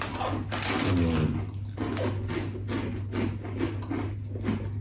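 Crunchy corn-snack crisps being bitten and chewed, a series of short crackly crunches, mixed with the crinkle of a plastic crisp packet being handled.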